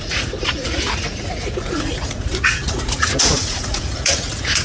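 Domestic pigeons cooing in low, short calls, with several sharp clicks and scrapes scattered through.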